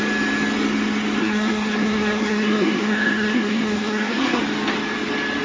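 Xiaomi S10+ robot vacuum running: a steady suction-fan hum with a low drone and a thin high whine, growing slightly fainter in the second half as it drives away.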